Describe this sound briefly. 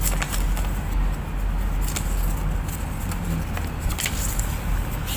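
Paper cards handled by hand: scattered soft crinkles and clicks as they are picked up and shuffled, over a faint low hum.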